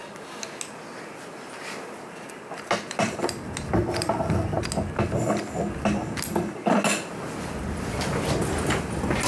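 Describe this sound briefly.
Metal animal control pole being handled.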